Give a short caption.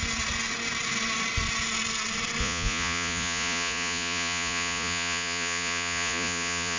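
Robotic gas-shielded wire-feed (MIG/MAG) welding arc making a steady hiss as the torch runs a seam on a steel bucket, over a steady pitched machine hum.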